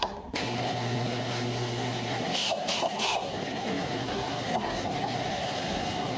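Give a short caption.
G0704 CNC milling machine.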